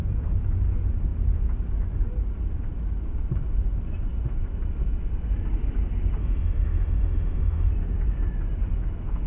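Steady low rumble of a car driving on a road, as picked up by a dashcam inside the car. In the last half second a short squeal rises in pitch.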